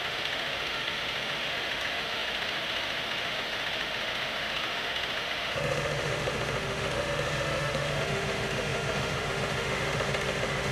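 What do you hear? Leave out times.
John Deere 1070 compact tractor's diesel engine idling steadily.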